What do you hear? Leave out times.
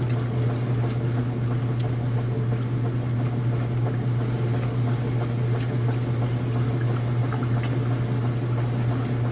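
Old top-loading washing machine agitating water in its empty tub: water sloshing and churning over a steady low motor hum.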